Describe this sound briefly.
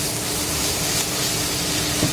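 Chestnut and shimeji mushrooms sizzling in nut-brown butter in a stainless steel frying pan.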